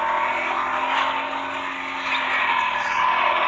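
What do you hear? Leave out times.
Fiat Punto's engine running in first gear, heard from inside the cabin as a steady whine.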